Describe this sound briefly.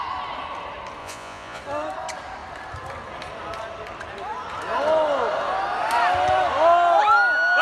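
Badminton singles rally.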